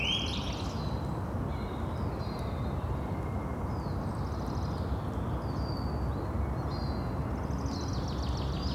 Pirita Forest Cemetary Tallinn, spring birds
recording from the Sonic Surveys of Tallinn workshop, May 2010
Tallinn, Estonia